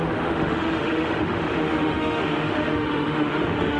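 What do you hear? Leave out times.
Tokyu 8500 series train running at steady speed, heard from inside the passenger car: a continuous rumble of wheels on rail with several steady motor hums, in the underground section near Shibuya.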